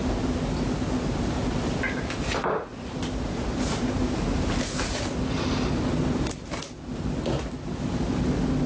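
Jars and containers knocked and set down on a kitchen countertop: a few sharp knocks, the loudest about two and a half seconds in and another near the end, with brief rustling between, over a steady low hum.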